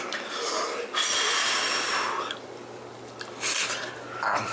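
A man breathing hard through his mouth against the burn of extra-hot chicken: a long hissing breath lasting over a second, then two short, sharp nasal breaths near the end.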